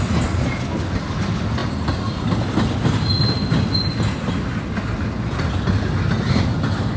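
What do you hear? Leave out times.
Double-stack intermodal well cars of a long freight train rolling past on the rails: a steady rumble with wheel clatter.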